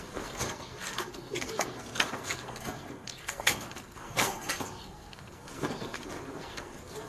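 Racing pigeons in a wire-cage loft: a few soft coos, with scattered clicks and knocks and some wing flapping as the birds move about.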